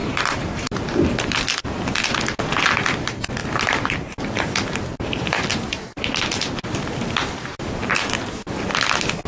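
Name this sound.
plaster clay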